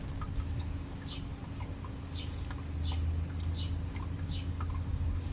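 House sparrows chirping: a series of short, high chirps, about one a second, over a steady low hum. There is a sharp click at the start.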